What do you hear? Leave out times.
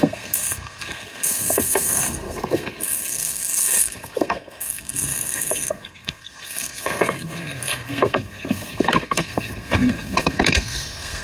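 Young African elephant drinking milk from a plastic bottle held up in its trunk, with three stretches of hissing slurps.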